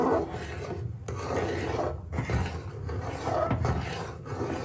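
Metal ladle scraping and stirring around the bottom and sides of a metal pot of milk and makhana, in repeated strokes about once a second, the first the loudest.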